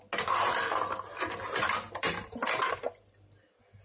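Metal ladle scraping and clinking against a metal cooking pot as cooked mussels and broth are scooped out, with irregular knocks and clatter. It dies away about three seconds in, and there is one more knock near the end.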